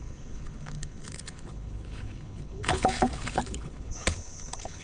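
Dry wood cracking and snapping: a quick cluster of sharp cracks about three seconds in, then one more crack a second later. A steady high-pitched insect drone comes in near the end.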